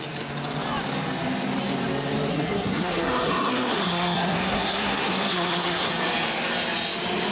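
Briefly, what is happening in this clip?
Racing go-kart engines revving hard, several karts at once.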